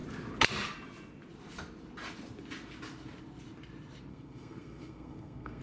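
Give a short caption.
Hand tool and parts of a Stihl MS 462 chainsaw clicking and clinking as the saw is taken apart.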